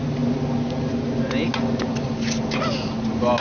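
Tennis balls making sharp knocks on a hard court, a few scattered through the second half, with the sharpest just before the end as a ball is struck off a racket. A steady low hum runs underneath.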